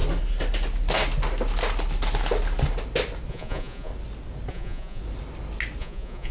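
A few faint, short clicks, the clearest about a second in, over a low steady hum.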